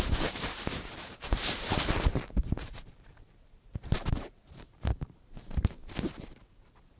Headphone Mic noise
Noises of a headphone mic being moved around and played with. Recorded from iPhone 11.